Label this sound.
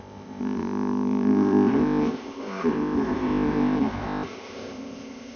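motorcycle engine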